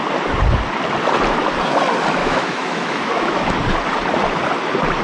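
River water rushing and burbling over stones in a steady wash, with a couple of soft low thumps.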